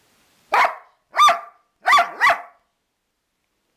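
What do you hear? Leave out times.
Border Collie barking.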